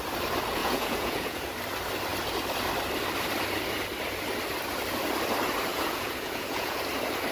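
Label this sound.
ocean waves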